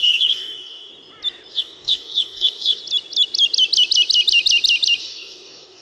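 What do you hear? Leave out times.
Songbird singing.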